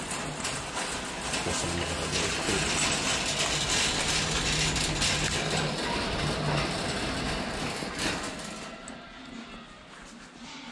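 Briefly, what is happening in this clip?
Metal wire shopping cart rolling over a concrete store floor, its wheels and basket rattling steadily with many small clicks.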